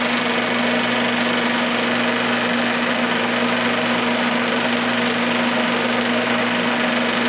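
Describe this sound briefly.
A home-movie film projector running: a steady mechanical whir with a constant low hum.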